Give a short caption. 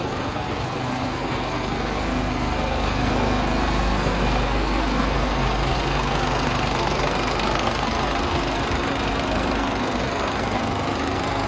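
Scania R420's 420 bhp turbocharged diesel engine idling steadily.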